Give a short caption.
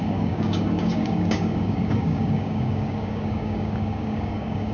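Smarter TIG-180S DC inverter welder switched on and running with a steady hum.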